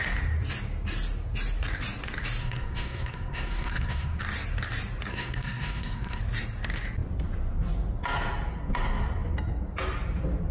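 Aerosol spray-paint can sprayed in a rapid series of short hissing bursts, marking a knife outline onto a steel leaf spring over a paper template. Then five separate sharp metallic clinks as steel nuts used as template weights are set down on the wooden workbench.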